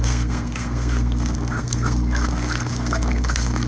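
Several weaning puppies lapping and slurping wet gruel from a stainless steel bowl: a run of small, irregular wet smacking clicks. A steady low hum runs underneath.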